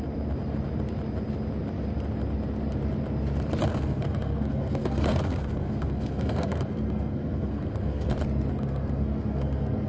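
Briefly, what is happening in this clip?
Detroit Diesel Series 60 diesel engine of a 2002 MCI D4000 coach running steadily under way, heard inside the cabin from the rear seats.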